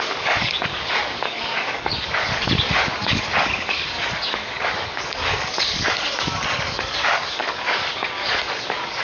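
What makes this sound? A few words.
footsteps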